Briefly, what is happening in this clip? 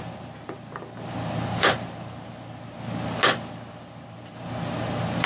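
Kitchen knife cutting through a raw carrot onto a wooden cutting board.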